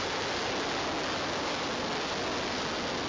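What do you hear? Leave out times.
Missile's rocket motor firing at launch: a loud, steady rushing noise.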